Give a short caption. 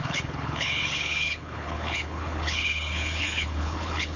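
Duroc-Pietrain piglet squealing in several shrill bursts while it is being handled and forced into a crate, over a steady low rumble.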